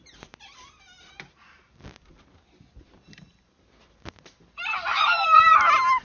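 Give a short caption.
A few faint knocks and clicks.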